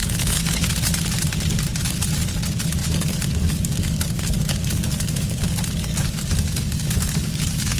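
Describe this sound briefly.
Experimental noise track: a steady low rumble under a dense layer of hiss and fine crackling.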